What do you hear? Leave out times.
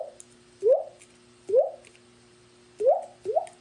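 A man making water-drop sounds with his mouth.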